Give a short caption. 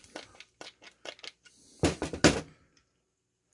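Phillips wood screw being driven by hand into a wooden block with a multi-bit screwdriver: irregular creaks and crackling clicks as the threads cut into the wood and the handle is turned and regripped.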